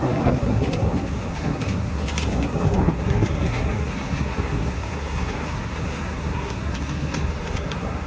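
Truck engine running as the truck drives over a rough dirt mountain road, heard from inside the cab, with scattered rattles and knocks.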